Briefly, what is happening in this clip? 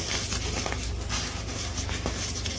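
Fingers crushing a crunchy reformed block of baking soda: dense, irregular crunching and crackling with sharp snaps here and there as the block breaks apart into powder.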